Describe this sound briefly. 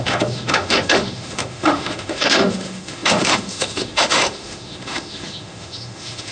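Irregular clicks, taps and knocks of small metal parts being handled as bolts are fitted by hand to a grass collector's brush driveshaft, with birds chirping faintly in the background.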